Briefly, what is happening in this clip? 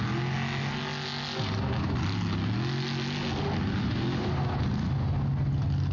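Ford mud truck engines at full throttle, the revs rising and falling again and again as the drivers work the throttle.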